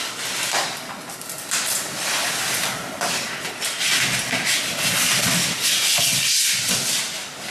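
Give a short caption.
Scattered rustling, light clicks and knocks of things being handled close to the microphone, with no speech.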